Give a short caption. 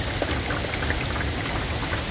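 Steady summer rain, an even hiss with fine drop patter throughout.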